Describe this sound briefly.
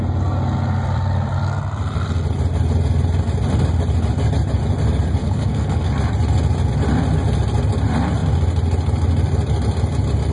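Mega truck engine running under load as the truck races across a dirt course.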